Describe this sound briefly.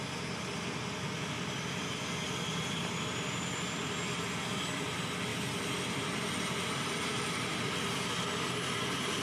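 Medical helicopter's turbine engines winding up on the pad, a steady rushing whine that slowly rises in pitch and grows louder as the rotor turns.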